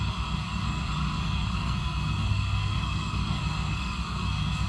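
A steady, low mechanical hum that does not change.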